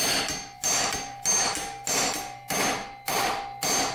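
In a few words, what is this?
hammer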